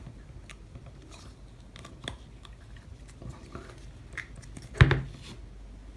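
Hands handling plastic Play-Doh tubs and lids: faint scattered clicks and scrapes, with one louder knock about four and a half seconds in.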